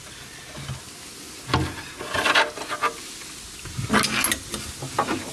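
Handling noise on a plywood subwoofer box: a screwdriver and loose screws knocking and scraping against the enclosure while the speaker is worked free. It comes as a few short knocks and rubs, spaced about a second apart.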